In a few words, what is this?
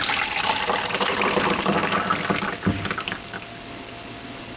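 liquid pouring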